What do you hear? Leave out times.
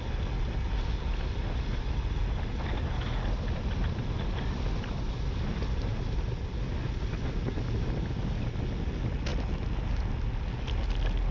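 Wind rushing steadily over the microphone while travelling down a steep road, with a few faint ticks.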